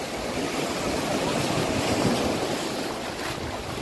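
Sea surf washing over shoreline rocks: a steady rush that swells towards the middle and eases off again.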